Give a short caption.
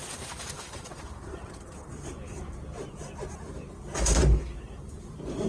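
Hands working the carpeted rear bulkhead trim panel in a car's boot: soft rubbing and rustling.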